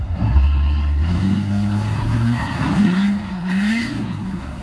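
Lifted diesel pickup's engine revving hard as the truck powers up a boat ramp out of the water, its revs climbing and then rising and falling twice, with churning water splashing around the wheels.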